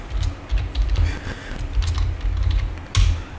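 Typing on a computer keyboard: a run of light keystrokes, with one sharper, louder click a little past three seconds in.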